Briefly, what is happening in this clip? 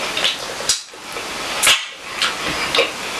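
Close-miked eating: chewing with wet mouth clicks and smacks, in a quick irregular patter.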